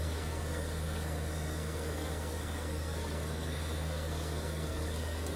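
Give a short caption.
Borewell drilling rig running steadily and loudly with a deep, unbroken hum, while water and slurry blown up out of the bore gush and splash out from under the rig: the bore is yielding water.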